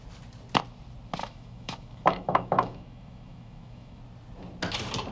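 A handful of faint knocks and taps, spaced unevenly, with a quick cluster of about four near the middle.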